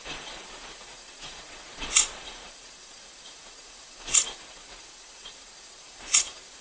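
Three sharp clicks about two seconds apart as a finger taps icons on a smartphone's touchscreen, in otherwise near silence.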